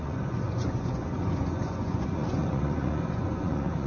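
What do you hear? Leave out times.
Raised front wheel of a 2008 Ford F-150 spinning freely after a hand spin, with a steady grinding from its worn front wheel bearing (hub assembly), the cause of the truck's whining while driving.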